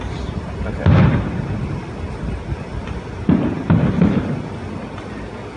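Distant fireworks shells bursting: four sharp bangs with echoing tails. The loudest comes about a second in, and three more follow in quick succession around three and a half to four seconds in.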